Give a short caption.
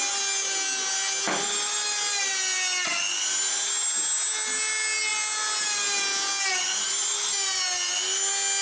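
Handheld rotary tool running at high speed with a small polishing wheel worked against the parts. It makes a steady high whine whose pitch sags and recovers as the wheel is pressed on and eased off, with a few brief scraping clicks.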